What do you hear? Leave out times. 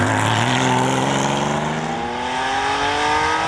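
Air-cooled flat-six of a Porsche 911 RS 3.0 rally car, revved hard up through the gears and lifted off again and again as it is driven flat out past the roadside.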